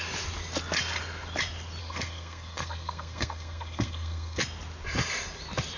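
A long-handled tool rammed again and again into the soil around a steel fence post, tamping the fill firm: about ten sharp strikes, a little under two a second.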